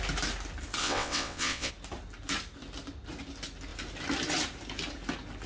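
Gift-wrapping paper crinkling and rustling as it is peeled off a box by hand, with a few sharper crackles.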